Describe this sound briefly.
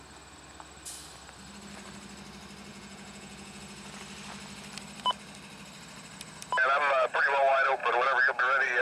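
Unintelligible voice chatter squeezed into a narrow band, typical of a railroad scanner radio.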